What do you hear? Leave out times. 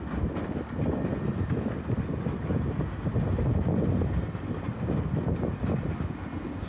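Steady road and engine noise inside a moving vehicle on a wet highway, with a constant drone.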